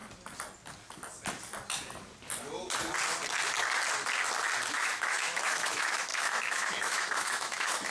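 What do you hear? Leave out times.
A table tennis rally.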